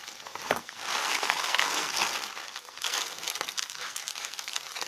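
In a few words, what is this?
plastic packaging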